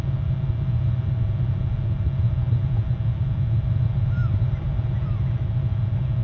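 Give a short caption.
Steady low rumble throughout, with faint short chirps now and then above it.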